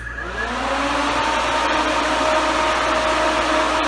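Electric radiator cooling fan switched on through its relay and spinning up: a whine that rises in pitch over about the first second, then settles into a steady whir with rushing air.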